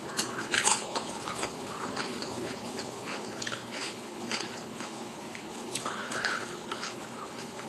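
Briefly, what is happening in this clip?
A person chewing and crunching tortilla chips with taco dip, faint scattered crunches.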